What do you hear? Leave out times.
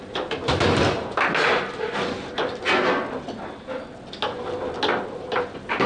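Table football (foosball) in play: the ball struck by the plastic figures and the rods worked by the players, giving a run of irregular sharp knocks and clacks with a few louder hits.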